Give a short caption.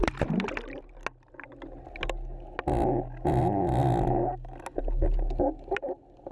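Sound picked up from inside a GoPro's waterproof housing as it sinks on a fishing line.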